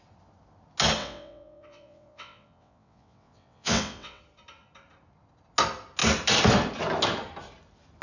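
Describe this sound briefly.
Hammer blows on a steel bar clamped in a bench vise.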